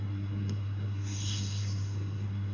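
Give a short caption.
Light edge-trailing stropping strokes of a kitchen knife on an oiled sharpening stone.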